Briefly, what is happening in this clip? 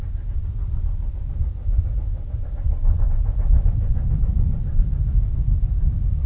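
Distant Rio Grande K-36 narrow-gauge steam locomotive working.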